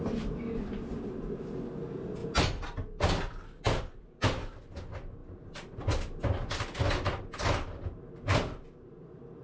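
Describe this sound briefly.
A hammer striking repeatedly.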